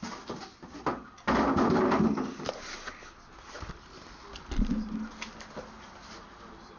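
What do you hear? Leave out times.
Cardboard shipping boxes being handled and set down on a table.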